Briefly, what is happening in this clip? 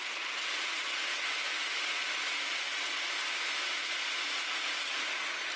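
Electric food processor running steadily, its blade chopping carrot chunks into fine pieces.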